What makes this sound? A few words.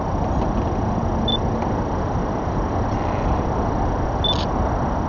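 ambient noise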